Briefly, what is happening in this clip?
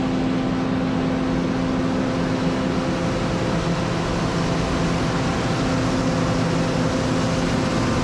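Steady machine hum with a few steady tones over a rough noisy base, growing slightly louder.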